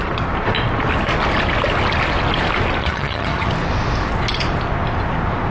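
Water sloshing and trickling as gloved hands scrub and rinse small metal foot-peg mounts in a bucket, with light clicks of the metal parts, easing off near the end.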